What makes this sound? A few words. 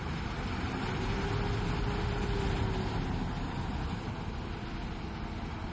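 combine harvester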